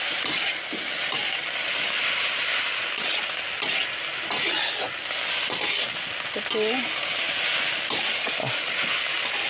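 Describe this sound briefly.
Fried rice sizzling in a metal wok while a metal spatula stirs and tosses it, with sharp, irregular clinks and scrapes of the spatula against the pan.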